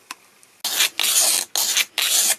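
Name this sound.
file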